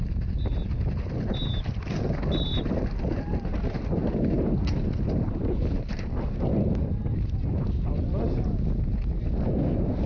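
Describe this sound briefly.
Wind buffeting the helmet camera's microphone as a downhill mountain bike descends fast over a rough dirt trail, with a steady low rumble from the tyres and scattered clicks and rattles from the bike.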